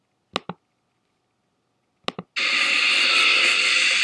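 Two mouse clicks, then about two and a half seconds in a steady hiss starts abruptly and holds: the noisy audio track of raw news footage as the video plays.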